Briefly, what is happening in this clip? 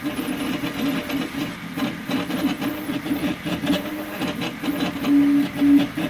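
Homemade 3D printer at work: its stepper motors whir and change pitch as the print head moves.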